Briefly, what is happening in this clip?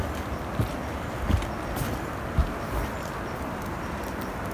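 Scattered soft low thumps at uneven gaps.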